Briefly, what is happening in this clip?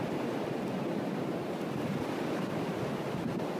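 Surf breaking and washing ashore in a steady rush, with wind buffeting the microphone.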